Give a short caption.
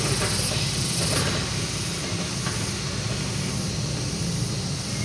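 Sany SY75C excavator's diesel engine running steadily under hydraulic work as the boom and bucket move.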